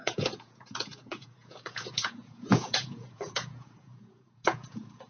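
Protective cover paper crackling and crinkling as it is pulled off the sticky adhesive surface of a diamond painting canvas, in short irregular crackles with brief pauses.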